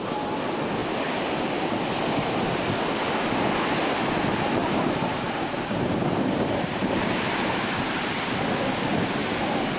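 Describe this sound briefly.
Ocean surf breaking and washing up a beach, swelling and easing, with wind on the microphone.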